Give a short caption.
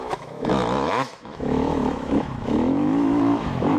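Enduro dirt bike engines revving hard, rising and falling again and again as riders jump and climb, with scattered knocks and clatter.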